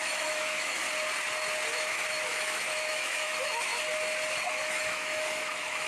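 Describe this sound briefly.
MAXHEALTH vacuum cleaner switched on, its motor spinning up at once to a steady whine with rushing air as the floor nozzle sweeps the tiled floor.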